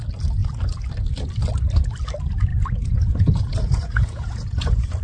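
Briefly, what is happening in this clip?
Water trickling and lapping along the hull of a kayak under way, with small splashes over a steady low rumble.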